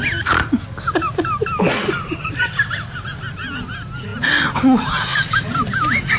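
Animal calls: rapid, wavering chirps throughout, broken by a few short, sharp noisy bursts, the loudest about one and a half seconds in.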